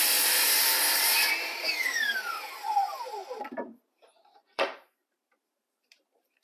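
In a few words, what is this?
circular saw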